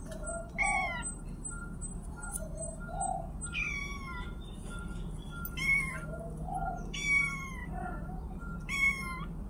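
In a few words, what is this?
kitten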